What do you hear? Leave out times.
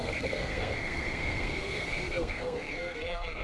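Distorted single-sideband voice of a distant station coming through a Xiegu G90 transceiver's speaker, with hiss and a whining band of noise near the top that comes and goes.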